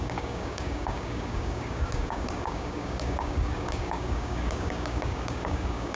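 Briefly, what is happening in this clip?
Plastic clicks of battery-operated LED puck lights as their push-switch lampshades are pressed to turn them on and change colour.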